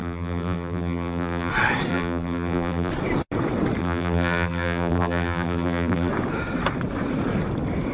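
Steady outdoor noise of wind and water, with faint distant voices now and then; the sound drops out for an instant just before three and a half seconds in.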